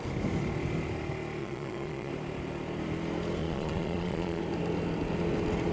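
Honda Dio scooter engine revving up as the scooter pulls away from a standstill, then running at a steady pitch as it rides on.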